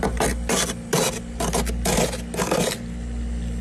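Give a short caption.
White plastic spatula scraping and crunching soft frost inside a freezer, in quick strokes.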